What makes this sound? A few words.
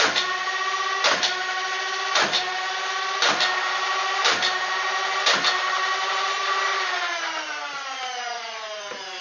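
toy blaster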